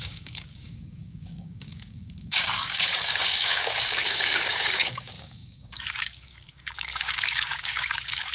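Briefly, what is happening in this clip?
Water sloshing and splashing in a pot as eels are washed in it by hand, in several bursts.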